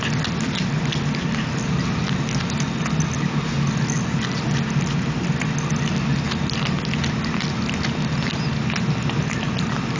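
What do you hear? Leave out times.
A cat eating a mouse, its teeth crunching through it in irregular small clicks and crackles, over a steady low hum.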